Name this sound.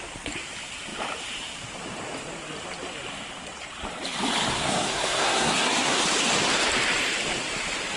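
ocean waves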